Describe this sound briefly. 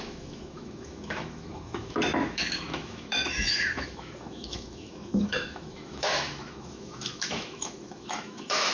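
Close-up eating sounds: ridged potato chips crunching and chicken being chewed, with wet mouth noises and a fork clinking on a ceramic plate, as irregular sharp crackles and clicks.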